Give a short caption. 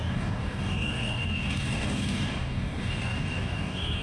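Busy city road traffic: a steady rumble of passing vehicles.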